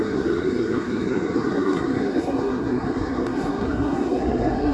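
Traxxas TRX-4 Land Rover Defender RC crawler's electric motor and geartrain whining as it crawls over loose rocks, the whine rising and falling in pitch with the throttle, with a couple of faint clicks of tyres on stone.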